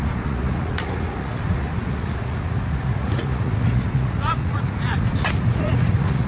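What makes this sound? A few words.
wiffle bat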